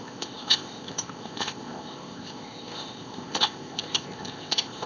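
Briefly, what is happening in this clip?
Bull terrier puppy gnawing a red Kong rubber chew toy: irregular sharp clicks and crunches of teeth on the hard rubber, at uneven intervals.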